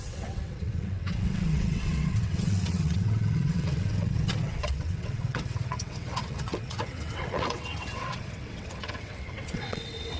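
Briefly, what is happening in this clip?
Scattered clicks and knocks of a CRT TV circuit board being handled and turned over on a workbench.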